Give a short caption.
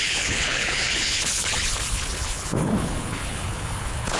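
Cubic cannon-cracker (Kanonenschlag) firework: the lit fuse hisses and spits sparks.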